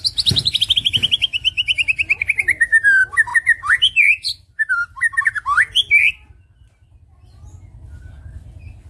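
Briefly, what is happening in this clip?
White-rumped shama singing.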